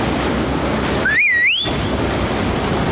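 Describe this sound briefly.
Steady rush of surf and a sportfishing boat's bow wake, with wind on the microphone.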